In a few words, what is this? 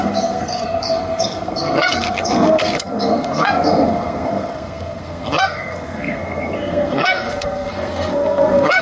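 goose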